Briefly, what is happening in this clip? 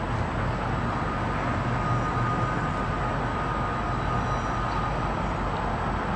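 Steady outdoor background rumble and hiss.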